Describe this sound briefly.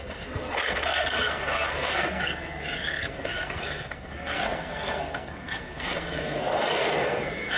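Brushless 6S RC car (Arrma Talion) driving around a concrete skate bowl. Its motor whine rises and falls with the throttle.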